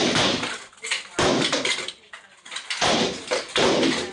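Rattan swords striking shields and armour in SCA heavy-combat sparring: a run of loud, sharp cracks and clatters, about five hits with short gaps between them.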